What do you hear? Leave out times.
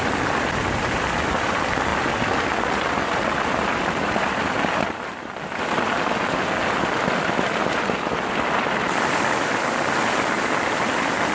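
Large hailstones falling hard on leaf litter, soil and trees: a dense, steady hiss and patter.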